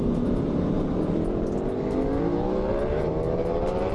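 Sport motorcycle engine pulling hard under acceleration, its pitch holding steady for about a second and then climbing smoothly to the end as it revs up through the gear, with wind rush on the helmet microphone.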